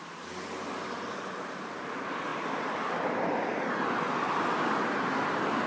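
A steady rushing noise fades in from silence and grows gradually louder, with no clear tones or separate knocks in it.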